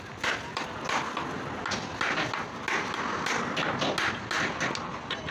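Rapid, uneven series of sharp metal taps and knocks, about three a second and varying in strength, from a hand tool striking steel parts.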